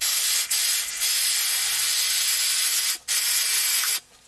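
Aerosol can of brake cleaner spraying onto an oil filter housing cap to wash off old oil: a long hissing spray of about three seconds, a short break, then a shorter spray that stops about half a second before the end.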